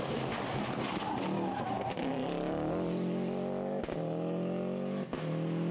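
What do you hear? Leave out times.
Group A rally cars (a Toyota Celica GT-Four and Subaru Imprezas) driven flat out on a tarmac stage: turbocharged four-cylinder engines revving up and down between corners and gear changes.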